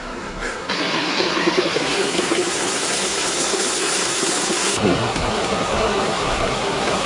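Water trickling and splashing down a wet rock face, a steady rush that starts suddenly about half a second in. About four and a half seconds in it cuts to a different, duller steady rushing background.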